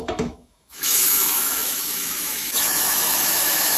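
A few short knocks as a pot is set down in a stainless steel sink, then from about a second in a kitchen tap runs through its spray head into the pot of potatoes: a steady hiss of water filling the pot.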